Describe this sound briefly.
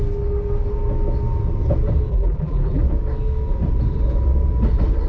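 Inside a passenger train running along the track: a steady low rumble with a faint whine that rises slowly in pitch, and scattered clicks from the rails.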